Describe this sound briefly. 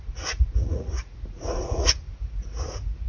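Brush or palette-knife strokes laying oil paint onto a large canvas.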